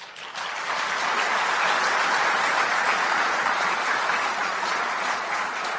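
Audience applauding in a large hall. The clapping rises in the first second, holds steady, and fades out near the end.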